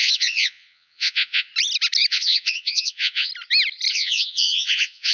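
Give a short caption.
Common chaffinch calling.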